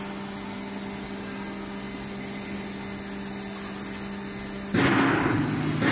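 CNC router running with a steady hum and a faint high whine. About four and a half seconds in, as the machine starts moving, a louder noisy rush sets in suddenly and comes again about a second later, each dying away.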